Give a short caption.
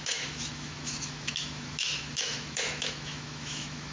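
A hammer striking small pieces of thin sheet steel on an anvil.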